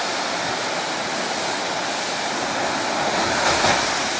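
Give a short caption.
Ocean surf surging and crashing into a rocky inlet.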